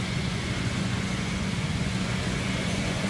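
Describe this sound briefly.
Steady rumble of a vehicle engine that slowly grows louder.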